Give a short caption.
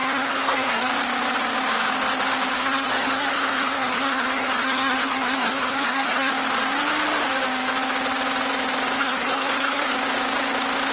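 MJX Bugs 5W quadcopter's brushless motors and propellers in flight, heard close up from a camera carried on the drone: a loud, steady whine over a rushing hiss. The pitch wobbles briefly now and then as the throttle shifts.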